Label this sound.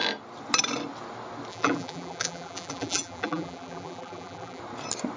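hammer on punch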